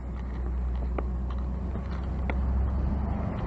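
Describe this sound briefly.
A pickup truck drives past close by.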